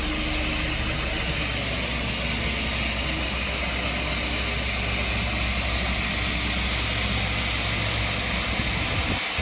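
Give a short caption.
Narrow-gauge electric train standing at a station, its equipment humming steadily.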